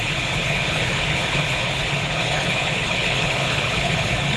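Steady rush of air through a glider's cockpit in flight, its small canopy side window open.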